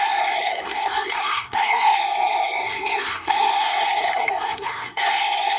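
A group of children chanting and shouting loudly in unison. A long call falling in pitch repeats about every second and three quarters, with shorter shouts between.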